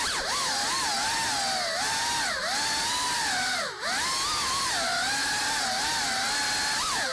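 Brushless motors and ducted propellers of a GEPRC Cinelog 35 cinewhoop drone whining, the pitch rising and falling constantly with the throttle, with brief drops about 4 seconds in and near the end as the throttle is cut.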